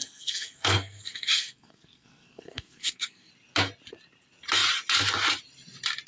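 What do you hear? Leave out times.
Metal parts of a hand-cranked meat grinder clinking and knocking as it is handled and taken apart, its auger, cutting plate and blade set down on a tray.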